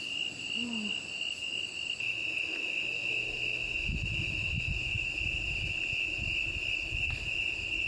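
Chorus of crickets chirping, a steady high trill that keeps laying down a beat. An uneven low rumble joins in about halfway through.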